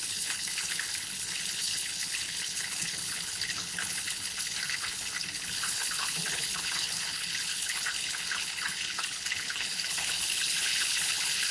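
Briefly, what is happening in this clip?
Minced-beef patties frying in hot oil in a nonstick frying pan.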